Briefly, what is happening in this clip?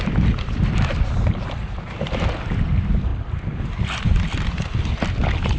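Wind buffeting the microphone: a low rumble that swells and dips in gusts.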